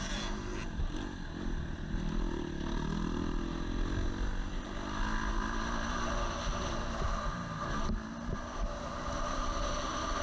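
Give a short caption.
The four-stroke single-cylinder engine of a 2018 KTM SX-F 250 motocross bike, heard from on board, revving up and dropping back again and again as the bike accelerates and backs off through corners.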